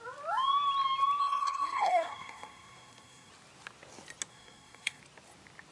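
A single drawn-out coyote howl: it rises, holds one steady pitch for about a second and a half, then drops away and ends about two seconds in. A few faint clicks follow.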